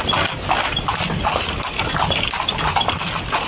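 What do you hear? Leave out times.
Steady clip-clop of a pair of carriage horses' hooves on an asphalt street as they pull a horse-drawn carriage, a quick, even run of hoof strikes throughout.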